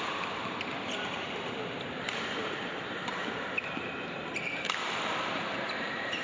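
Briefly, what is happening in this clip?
Badminton rally.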